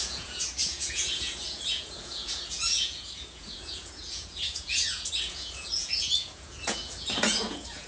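Small birds chirping repeatedly in the background, with many short high chirps and a few quick falling notes.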